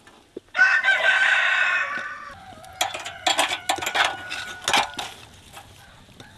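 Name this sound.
rooster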